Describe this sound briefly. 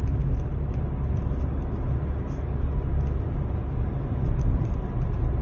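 Road noise inside a moving car's cabin: a steady low rumble of engine and tyres, with a few brief thumps and light clicking rattles.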